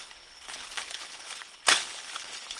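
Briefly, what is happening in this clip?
Tall leafy grass stalks snapping sharply as they are broken off by hand, about seven cracks at irregular intervals with leaves rustling between them.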